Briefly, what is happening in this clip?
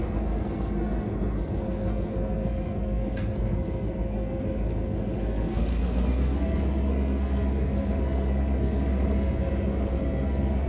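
EMD GP38-2 diesel locomotive's 16-cylinder two-stroke engine running.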